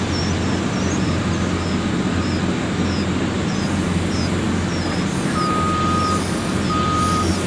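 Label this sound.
nestling birds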